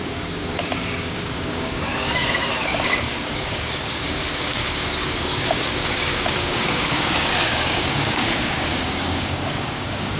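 Steady outdoor background hum with no clear single source, broken by two sharp clicks, one about half a second in and one about five and a half seconds in.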